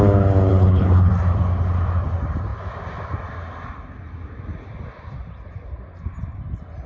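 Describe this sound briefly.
Air Tractor AT-502B crop-spraying plane's turboprop engine and propeller making a low pass.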